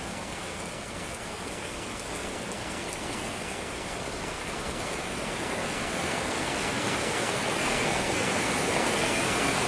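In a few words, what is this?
rain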